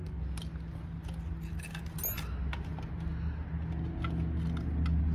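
Scattered small clicks and metallic clinks as bow-drill gear and a metal plate are handled on stone pavers, over a steady low rumble that swells near the end.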